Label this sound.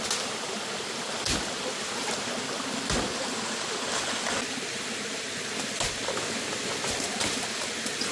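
breaking branches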